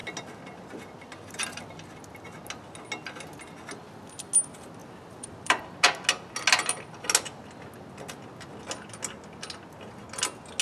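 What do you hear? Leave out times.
Metal clinks and knocks as a painted steel hitch bracket and its bolts are handled and fitted against a riding mower's frame.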